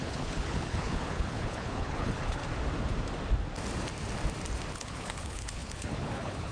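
Meat sizzling and crackling on the wire rack of a small camping grill, with wind buffeting the microphone. The sizzle turns brighter and louder about three seconds in.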